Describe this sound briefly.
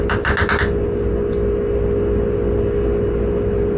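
A quick run of about six sharp clicks and taps, hard kitchen tools against the glass canning jar as the cookie-mix layers are packed down, with a single click just before. A steady background hum runs underneath.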